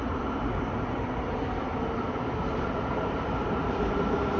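Subway train running in the tunnel behind full-height platform screen doors: a steady low rumble that grows slightly louder near the end.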